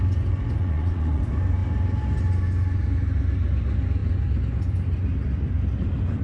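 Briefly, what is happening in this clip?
Norfolk Southern diesel freight locomotives drawing near and passing with a heavy, steady low engine drone.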